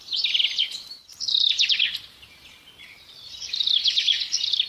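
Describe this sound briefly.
Paintbrush strokes scrubbing white paint onto a rough terracotta pot.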